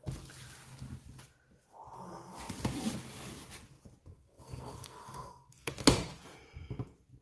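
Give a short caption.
Cardboard subscription box being opened and handled by hand: irregular scraping and rustling of cardboard, broken by sharp knocks and thumps.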